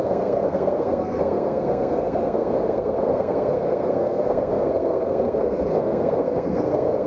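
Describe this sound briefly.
Steady rush of airflow over a Raptor 1600 FPV model plane's onboard camera in flight, mixed with its electric motor and propeller running at cruise power, with a faint steady whine underneath.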